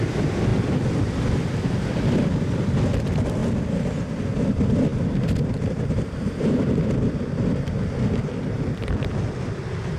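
Strong wind buffeting the microphone as a loud, low, fluctuating rumble over the wash of breaking surf.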